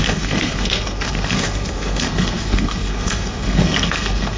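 Crinkling and crackling of a plastic-sleeved strip of banknotes being pulled hand over hand out of a cake, in irregular small crackles.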